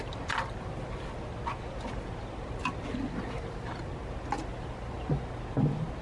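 A handful of sharp light clicks and knocks, a second or two apart, from the parts of a stone pineapple fountain being handled as its pineapple top is worked loose.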